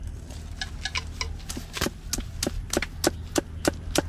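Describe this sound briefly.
Light, quick strokes of a large fish-cutting knife against a section of fish.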